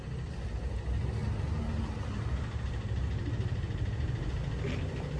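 Steady low rumble of a vehicle engine idling in the street.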